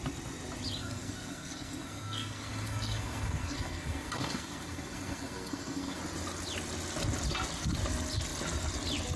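Pot of walnut meatball stew simmering on the stove, bubbling with low, irregular popping. Short high chirps come and go in the background, and there is one sharp click about four and a half seconds in.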